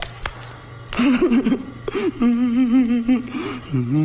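A sudden gasp-like sound at the start. From about a second in comes a wavering, whimpering voice: drawn-out notes with a quick wobble in pitch, breaking off and starting again.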